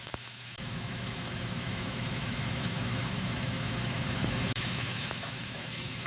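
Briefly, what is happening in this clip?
Pork belly and sliced mushrooms sizzling in a frying pan while being stirred and turned.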